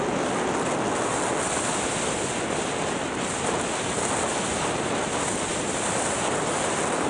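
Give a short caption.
Steady rushing of wind over the microphone, mixed with skis gliding over packed snow on a downhill run, with no breaks or changes.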